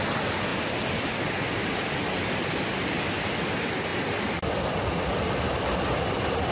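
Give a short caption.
Waterfalls and rocky cascades: a steady rush of falling water that changes abruptly in loudness and tone several times as one fall gives way to another.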